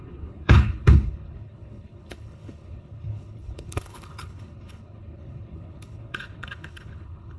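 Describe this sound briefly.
Raw eggs being cracked open, hard shell knocks.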